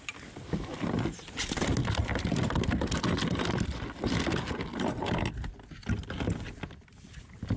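A just-landed fish flapping and knocking against the kayak's deck, mixed with the rattle of rod and tackle being handled; the knocking comes in a dense run through the middle and again near the end.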